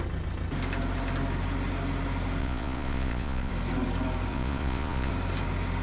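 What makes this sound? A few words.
tractor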